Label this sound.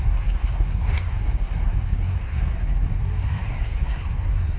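waves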